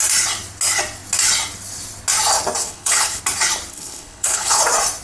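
Metal spatula scraping and clinking against a metal kadhai as dry thin vermicelli is stirred and roasted in a little ghee. There are about eight irregular strokes, roughly one every half second to second.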